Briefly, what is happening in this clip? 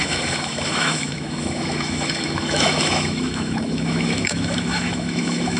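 Open-water ambience from a kayak: soft water and wind noise under a low steady drone.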